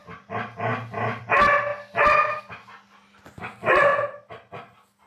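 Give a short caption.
Young dogs, a Labrador puppy and a small fluffy dog, barking while they play.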